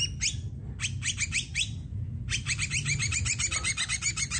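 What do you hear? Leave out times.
Ashy drongo singing in bursts of rapid chattering trills and clear whistled notes, with short pauses between phrases.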